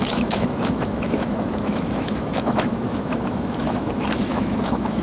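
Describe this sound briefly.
A person chewing a big mouthful of lettuce wrap with grilled pork belly, pickled radish, raw garlic and seasoned bean sprouts, with many short crisp crunches over a steady low background hum.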